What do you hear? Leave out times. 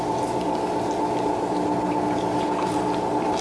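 Close-up eating sounds: a person biting into and chewing a breakfast sandwich, with scattered wet, squishy clicks and smacks, over a steady low hum.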